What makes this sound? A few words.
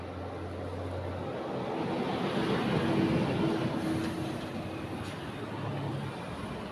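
road traffic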